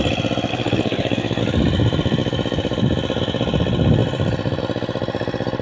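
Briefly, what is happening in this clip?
Single-cylinder diesel engine of a two-wheel walking tractor running steadily under load as it pulls its cage wheels through a flooded rice paddy.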